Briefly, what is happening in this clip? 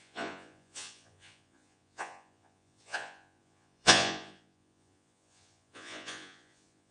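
A small plastic slime container being handled and opened: a series of short crackles and clicks as its lid and seal come off.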